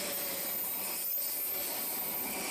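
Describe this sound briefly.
A freight train of enclosed autorack car-carrier wagons rolling past close by: a loud, steady rush and rattle of steel wheels on rail and car bodies.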